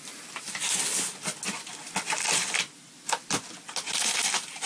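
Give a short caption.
Cardboard shipping box being opened.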